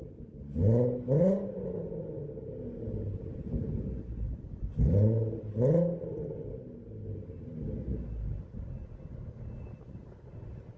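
Volkswagen Beetle pickup's 3.2-litre VR6 engine through a custom cat-back exhaust, idling and blipped twice in quick succession about half a second in, then again about five seconds in, each rev dropping straight back to idle.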